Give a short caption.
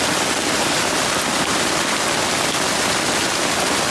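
Steady rain falling on a garden's broad-leafed plants and foliage: an even, unbroken hiss.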